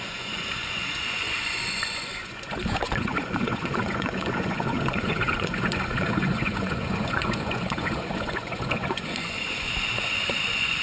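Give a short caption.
Scuba regulator breathing heard underwater: a hissing inhale through the regulator alternating with a low rumble of exhaled bubbles, in a slow cycle of about four breaths.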